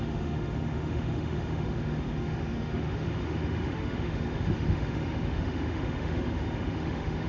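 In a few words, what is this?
dump truck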